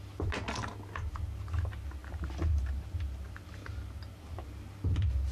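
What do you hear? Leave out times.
Clicks and light knocks of a Husqvarna 44 chainsaw's plastic and metal body being gripped and shifted on a workbench, in two bouts.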